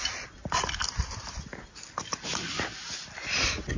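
Metal garden trowel scooping rocky, gravelly soil and tipping it into a plastic cup: faint scattered scrapes and clicks of the blade and stones.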